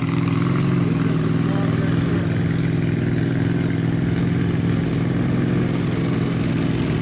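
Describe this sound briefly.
Small engine of an amphibious ATV running under load through mud.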